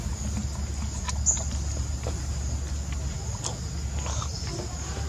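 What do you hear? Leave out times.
Outdoor ambience: a steady low rumble under a steady high hiss.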